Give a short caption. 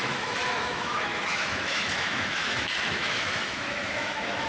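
Ice hockey game sounds in an indoor rink: skates scraping the ice, sticks and puck clacking and knocking against the boards.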